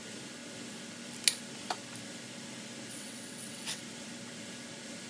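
Three short, sharp metal clicks, the first the loudest, as a small puller and hex key are worked on and taken off a transfer-case actuator shaft, over a steady background hum.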